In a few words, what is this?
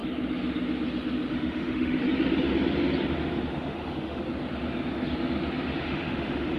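diesel locomotive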